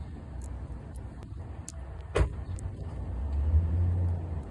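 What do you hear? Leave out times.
Street traffic.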